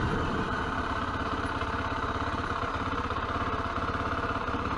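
Zontes T310 motorcycle's single-cylinder engine running steadily at low revs, with an even pulse and no change in pitch.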